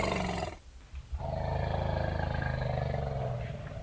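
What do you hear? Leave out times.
A large animal roaring: two long roars.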